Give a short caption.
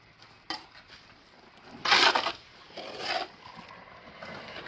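A trowel scraping and scooping wet concrete in a plastic bucket and working it into place: several short, separate scrapes with quiet between them.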